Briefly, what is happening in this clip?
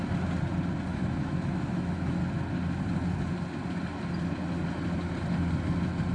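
Kubota DC-105X rice combine harvester running as it cuts rice.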